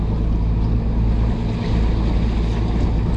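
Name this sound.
boat engine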